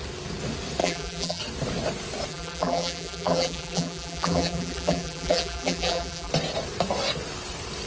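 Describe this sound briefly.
Chopped onion, red bell pepper and garlic sautéing in oil in a metal wok: a steady sizzle with repeated clicks and scrapes of a slotted spatula stirring against the pan.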